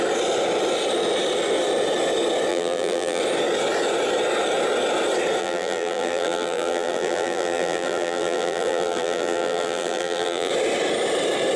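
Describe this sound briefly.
Gas blowtorch flame burning with a steady rushing noise while silver-soldering small brass parts.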